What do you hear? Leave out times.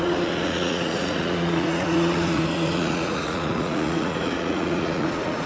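A steady engine drone with a constant low hum and a higher tone that fades in and out, over a wash of noise.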